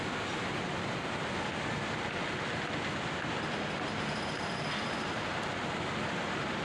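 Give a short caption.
Steady din of city street traffic and heavy construction machinery.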